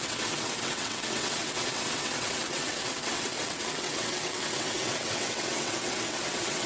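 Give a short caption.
Hard lumps of gum arabic clattering and knocking irregularly on the steel hopper and chutes of an Akyurek Sorturk C-4+ optical colour sorter.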